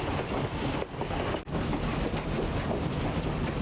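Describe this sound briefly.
Steam locomotive under way, heard from its cab: a loud, steady rumble and hiss of the running engine and train.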